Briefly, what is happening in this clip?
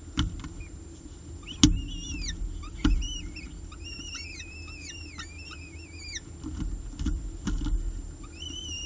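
Peregrine falcon eyases begging while being fed.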